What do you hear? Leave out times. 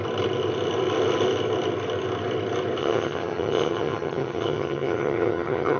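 Old pedestal drill press running steadily, spinning a homemade rivet spinner.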